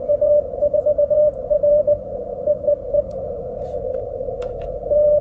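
Morse code (CW) signal received on the 10-metre band through an ICOM IC-705 transceiver: a single mid-pitched beep keyed in dots and dashes over faint band hiss, with the other station sending its callsign and handing over, 'DE JA4LCI K'. The keying stops for about a second and a half in the middle, leaving only hiss.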